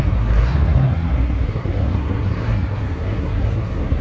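Steady outdoor rumble of running vehicle engines and street traffic, with a low engine drone that stops about a second in.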